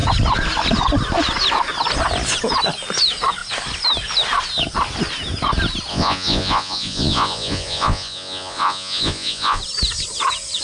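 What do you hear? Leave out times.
Free-range chickens clucking while young chicks peep in many quick, high chirps. Scattered dull thumps sound underneath.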